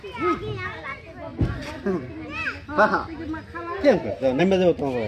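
Children and adults talking and calling out, with high-pitched children's voices.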